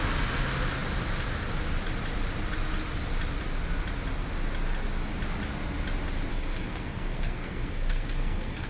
Beitou, Taipei - rainy day
Traffic noise, Sony PCM D50 + Soundman OKM II